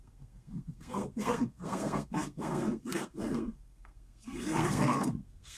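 A marking pen scratching short strokes on fabric along a ruler, about two strokes a second, followed by one longer rub.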